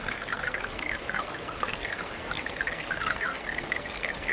Top of Spillway, Valley Park, Missouri, USA - Top of Spillway
Hydrophone and MS stereo recording from top of spillway. Falls captured off to left. Hydrophone in a shallow rocky channel in front of the stereo mic.